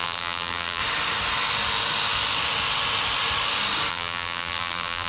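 Battery-operated handheld pressure washer spraying, a steady loud hiss of motor and water jet blasting grime off teak furniture, shutting off near the end.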